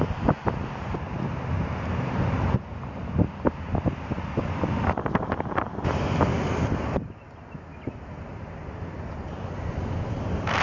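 Road noise and wind buffeting the microphone from a moving car, with scattered light knocks. The noise changes abruptly a couple of times and grows louder and brighter near the end.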